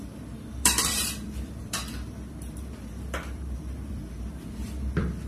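Kitchen utensils and dishes clinking and knocking: about five separate clatters, the loudest about a second in, over a faint low hum.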